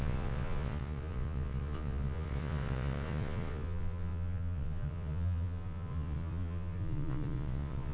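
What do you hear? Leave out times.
Delivery truck's engine running steadily while it creeps and maneuvers, with the engine note rising and falling at times.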